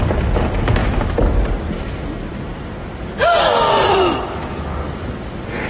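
A woman's voice lets out a shocked, sighing cry of dismay about three seconds in, sliding down in pitch over about a second. A few faint knocks come before it.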